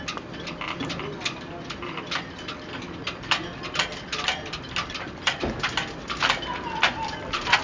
Triest, Italien - Trieste - Sailing port
Loose halyards hitting masts in some pretty strong wind blasts at a sailing port in Trieste, recorded on the steps in the quay wall.
[Sony PCM-D100 with Beyerdynamic MCE 82]
11 September, ~11:00